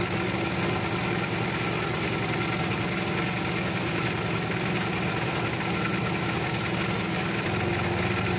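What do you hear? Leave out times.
Band sawmill running steadily as its blade saws through a log, a constant machine drone with a fixed pitch throughout.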